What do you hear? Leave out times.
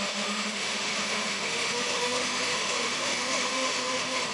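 CRANDDI 1800 W commercial blender running while blending fruit and liquid into a smoothie.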